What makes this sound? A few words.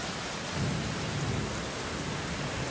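thunderstorm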